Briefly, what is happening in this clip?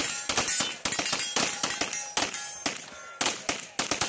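Rapid strings of pistol shots with steel targets clanging and ringing as they are hit, broken by short pauses.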